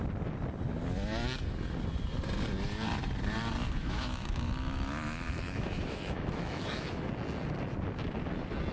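Motocross dirt bike engine revving up through the gears several times, its pitch rising again and again, heard over heavy wind buffeting the microphone.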